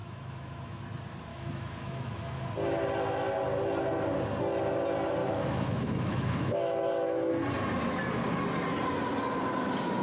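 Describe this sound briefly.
A CN double-stack intermodal train, headed by GE diesel-electric locomotives, approaches and passes at track speed.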